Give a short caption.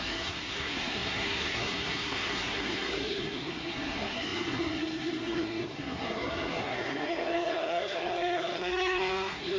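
Yamaha R6 inline-four race engine at high revs, heard onboard while racing.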